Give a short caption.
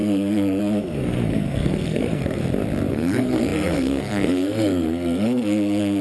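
KTM motocross bike's engine heard up close from the rider's helmet, revving hard. Its pitch climbs and drops again and again as it accelerates, shifts and backs off through the corners.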